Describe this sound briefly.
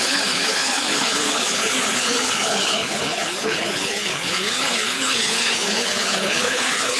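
Several 1/5-scale RC trucks' small two-stroke gas engines running together, each revving up and easing off in overlapping rising and falling whines as they race around the track.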